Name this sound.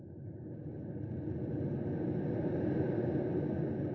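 rumble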